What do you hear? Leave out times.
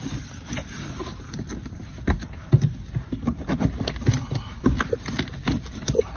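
Club Car Precedent floor mat being worked into place around the pedal assembly by hand: irregular knocks, taps and rubbing as it is pushed and tucked in.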